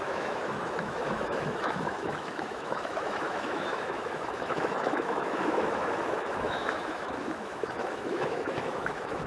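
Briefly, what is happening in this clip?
Calm sea water lapping and sloshing gently against the rocks at the shoreline: a faint, steady wash.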